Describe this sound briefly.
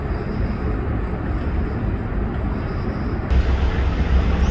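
Steady low rumble of harbour wharf ambience with the hum of ferry engines.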